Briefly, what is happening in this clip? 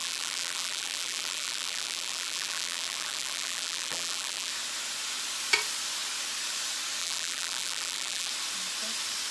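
Ribeye steaks sizzling steadily on the hot grill plate of an Oster electric reversible indoor grill. A few light clicks sound over the sizzle.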